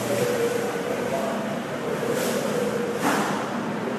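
Steady background noise of a large, nearly empty indoor mall, with faint held tones underneath and a short swell of noise about three seconds in.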